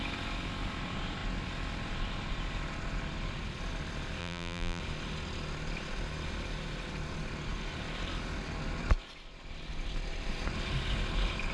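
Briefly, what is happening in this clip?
Dirt bike engine running under throttle while riding a gravel road, its pitch rising and falling with the throttle, and wind rushing over the microphone.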